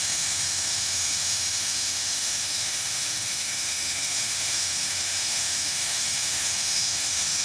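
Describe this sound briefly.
Sandblasting nozzle firing abrasive grit against a steel ship hull: a loud, steady hiss.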